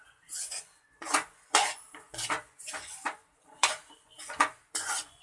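Metal spatula scraping and knocking against a metal kadhai as gram flour (besan) is stirred and roasted in ghee, in a quick, uneven run of two or three strokes a second.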